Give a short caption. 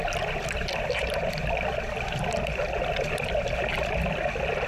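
Pool water churned and splashed by a swimmer doing front crawl.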